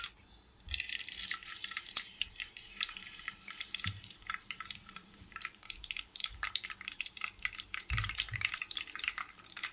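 Curry leaves and marathi mokku hitting hot groundnut oil in an iron kadai, crackling and spluttering with many quick pops as they temper. The crackle starts about half a second in, after a single tap.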